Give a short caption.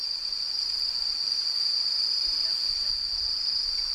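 Steady, high-pitched chorus of crickets.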